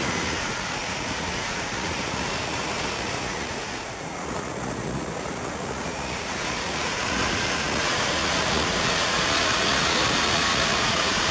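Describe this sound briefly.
Airflow rushing over the microphone of a camera mounted on a Doppelraab glider in flight: a loud, steady rush of wind noise with faint wavering whistles.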